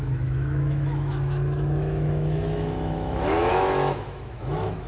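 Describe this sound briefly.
Hot-rod engine on a dirt track: a steady drone that climbs slowly in pitch.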